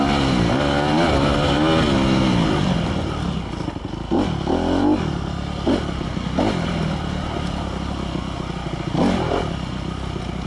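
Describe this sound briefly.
Honda CRF250R's single-cylinder four-stroke engine, heard close-up from an onboard camera, revving up and falling back again and again as the dirt bike is ridden hard.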